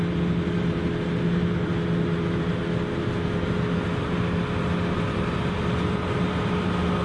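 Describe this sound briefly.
Self-propelled forage harvester chopping corn silage, with a John Deere tractor pulling a silage wagon alongside: a loud, steady heavy-engine drone with a steady hum over it, growing a little louder as the tractor draws near.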